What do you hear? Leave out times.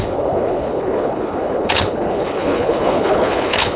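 Camera shutter clicks, five in all.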